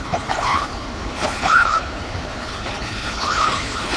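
Electric RC buggies' 13.5-turn brushless motors whining as they speed up through the section, the pitch rising about one and a half seconds in and again near the end, over a few sharp clicks.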